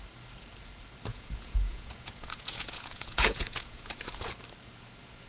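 Clear plastic wrapper of a baseball card pack being torn open and crinkled, a run of crackles that is sharpest about three seconds in. There are a couple of dull bumps before it.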